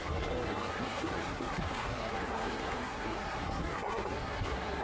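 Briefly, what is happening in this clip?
Fast river rapids rushing and splashing around a canoe, with paddle strokes and wind buffeting the microphone.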